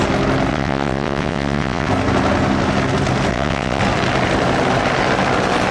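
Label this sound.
helicopter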